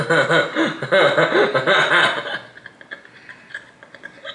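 People laughing heartily for about two and a half seconds, then trailing off into a few quieter chuckles.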